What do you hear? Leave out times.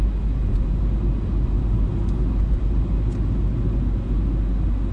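Steady low rumble of a car driving along an open road, heard from inside the cabin.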